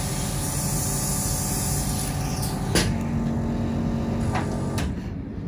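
Room background noise with a faint steady hum, broken by one sharp click about two and a half seconds in; a low steady tone sounds for about two seconds after it, with a couple of fainter clicks near the end.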